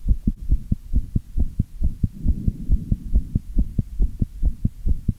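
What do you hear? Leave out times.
A human heart beating fast, its valves heard opening and closing quickly as an even, rapid run of low, muffled knocks.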